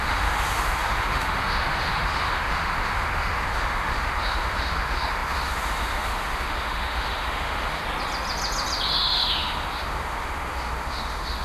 Hohenkammer, Germany - Trees and birds
In the woods, birds, Traffic Sound
11 May, ~16:00